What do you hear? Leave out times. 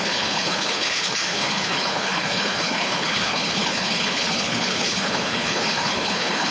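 Union Pacific sand train of empty covered hopper cars rolling past: a loud, steady clatter of steel wheels on rail.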